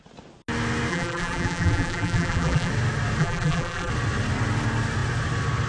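Snowmobile engine running steadily while under way, heard from the driver's seat. It comes in suddenly about half a second in, after a moment of faint wind noise.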